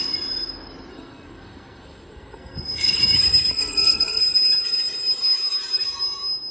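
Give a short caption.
Diesel multiple unit passenger train running into the platform and braking to a stop.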